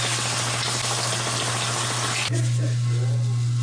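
Kitchen faucet running water into a stainless-steel sink as potatoes are rinsed and rubbed by hand; the rushing water cuts off suddenly about two and a half seconds in. A steady low hum sits underneath.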